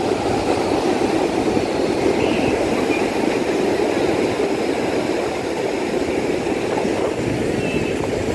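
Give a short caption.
Steady roar of surf breaking on a sandy sea beach, swelling slightly, with a few faint short high chirps over it.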